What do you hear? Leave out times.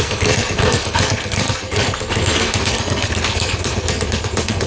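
A speed bag being punched continuously, the bag rebounding off its platform in a fast, unbroken rhythm of thuds.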